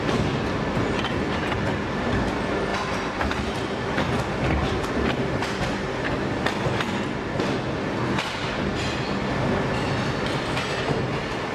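Two-colour TPR/PVC injection moulding machine running: a loud, steady mechanical din with frequent sharp metallic clicks and clanks from its steel moulds being opened and handled.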